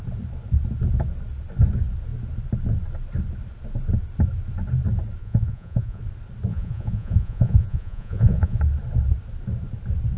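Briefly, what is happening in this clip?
Water slapping and sloshing against the side of a small fishing boat, over a low, uneven rumble, with scattered knocks and splashes.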